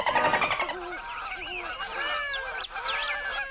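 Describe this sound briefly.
Many overlapping honking, trumpet-like calls from the sky, gliding up and down in pitch.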